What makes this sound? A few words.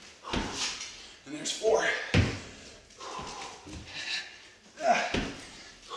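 burpees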